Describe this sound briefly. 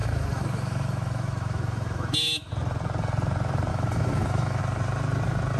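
Motorcycle engine running steadily at cruising speed, heard from the rider's own bike.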